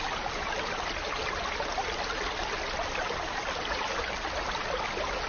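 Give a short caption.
Running water, a steady rushing and trickling noise that holds an even level without surges.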